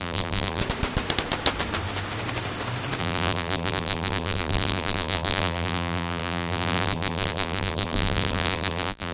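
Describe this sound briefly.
Bat calls of the 검은집박쥐 (a Korean house-bat species), made audible as rapid trains of dry clicks.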